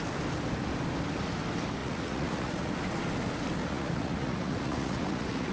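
Nor-Tech powerboat running at speed through choppy water: a steady rush of hull wash and spray over the low rumble of its engines.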